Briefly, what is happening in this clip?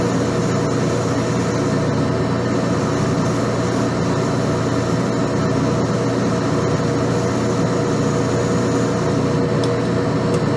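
Metal lathe running steadily, its spindle and motor giving a constant hum, while a small part held in a 5C collet is machined.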